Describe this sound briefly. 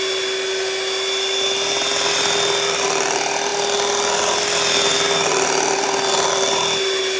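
Electric hand mixer running on high with a steady motor whine, its beaters churning a thick, lumpy ube cream-cheese batter in a glass bowl to beat out the lumps.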